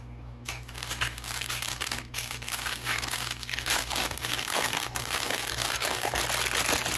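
Clear plastic packaging of diamond-painting drills crinkling as it is handled, starting about half a second in.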